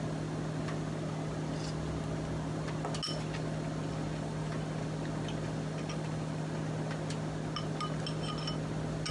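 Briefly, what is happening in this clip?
Steady low hum.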